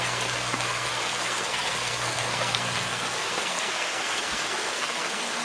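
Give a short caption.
Stream flowing, a steady, even rush of running water.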